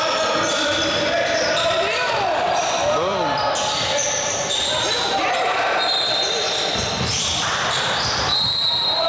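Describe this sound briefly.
Basketball game on a hardwood gym floor: the ball bouncing again and again and sneakers squeaking in short high chirps, with echo from the large hall.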